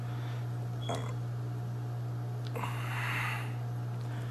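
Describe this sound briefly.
A few small, sharp clicks and a brief rustle as hands fit parts onto a large-scale RC car's shock absorber, over a steady low electrical hum.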